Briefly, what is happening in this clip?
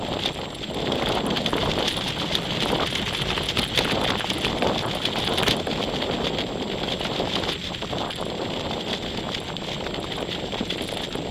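Wind buffeting the microphone of a small camera riding on a kite, with the kite's fabric fluttering and rattling against it in quick irregular taps. A steady high-pitched whine runs underneath.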